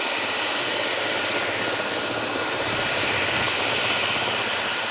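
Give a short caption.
Leonardo AW139 helicopter's twin Pratt & Whitney Canada PT6C-67C turboshaft engines running on the ground with the rotors turning.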